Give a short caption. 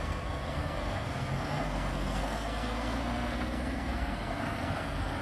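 Diesel engines of big-rig tractor-trailers rolling slowly past in a line, running steadily.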